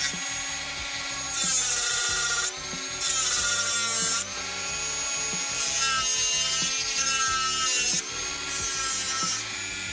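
Rotary tool on a flexible shaft drilling into thin stainless steel. It comes in several bursts of a second or two, with a high whine that rises and falls in pitch as the bit bites.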